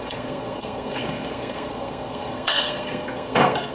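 Knives and forks clinking and scraping against ceramic plates as food is cut: a sharp tick early, a fainter one, and a louder ringing clink just before three seconds in.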